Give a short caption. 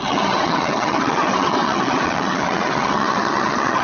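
Gas blowtorch flame blowing steadily against the wood turning on a running lathe, scorching its surface.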